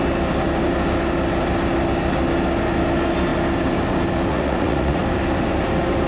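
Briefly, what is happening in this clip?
Asphalt paver's diesel engine running steadily while laying asphalt, a constant drone with a steady hum in it.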